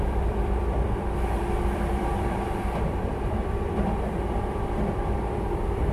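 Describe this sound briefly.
Interior running sound of a Tobu 10030-series electric train, recorded in a field-chopper-controlled motor car: a steady rumble of wheels on rail with the hum of the traction motors and gears.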